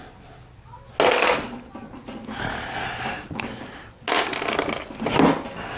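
Sharp metallic clinks of hand tools and small metal parts being handled while fasteners are removed: three of them, one about a second in with a brief ring, and two close together near the end, with a faint scraping between.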